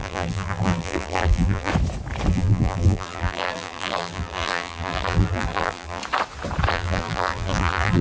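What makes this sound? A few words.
footsteps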